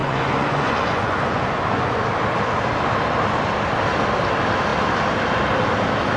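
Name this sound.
outdoor ambience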